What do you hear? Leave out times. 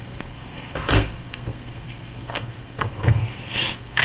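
Hard plastic Lego pieces clicking and knocking as a hull plate is lifted off a large brick-built model. A few sparse clicks.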